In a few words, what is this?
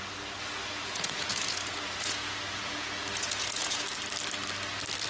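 plastic bag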